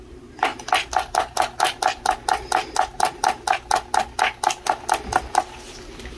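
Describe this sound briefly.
A container of flock tapped rapidly to sprinkle it onto glue.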